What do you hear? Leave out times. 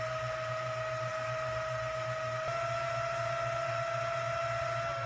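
Supermicro SYS-E300-8D mini server's cooling fans spinning up to full speed at power-on, a steady whine with airflow hiss after a few clicks.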